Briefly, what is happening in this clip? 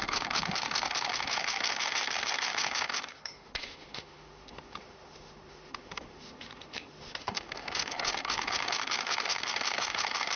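Antique Bradbury hand-crank fiddle-base sewing machine stitching through denim.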